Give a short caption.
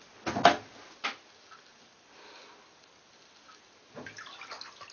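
Shallow bathwater in a tub being splashed and swished, a string of separate splashes and drips with quiet gaps between.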